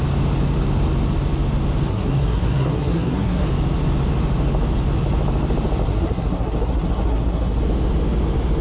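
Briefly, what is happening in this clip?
A helicopter running steadily in flight: an even, loud drone of engine and rotor with a few steady low hums underneath.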